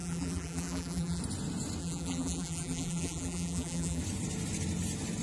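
Engine of a rice combine harvester running steadily: a loud, constant low hum.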